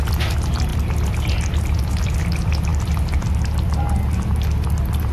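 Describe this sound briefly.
Thick pork and potato curry in a steel kadai still bubbling softly just after the gas is turned off: many faint pops and ticks over a steady low hum.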